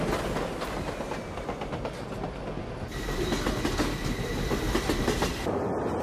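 Subway train running along the track heard from inside the car: a dense, steady rattling clatter, with a faint steady whine joining about halfway through.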